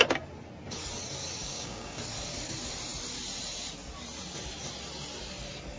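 Facial airbrush spray gun hissing as it mists the skin. The hiss starts about half a second in, after a short click, and drops to a quieter hiss about three and a half seconds in.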